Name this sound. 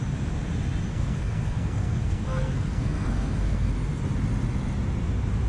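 traffic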